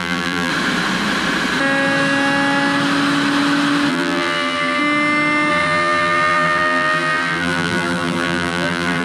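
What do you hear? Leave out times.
Electrodynamic shaker table vibrating a CubeSat in its deployer during a vibration test: a loud, steady, noisy buzz.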